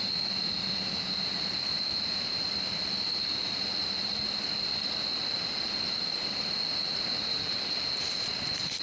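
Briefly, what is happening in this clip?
Steady, high-pitched chirring of insects, one even tone.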